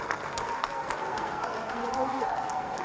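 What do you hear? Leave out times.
A room full of people clapping, mixed with overlapping chatter.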